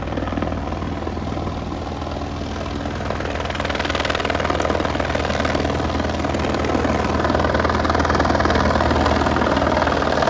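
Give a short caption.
Helicopter approaching to land.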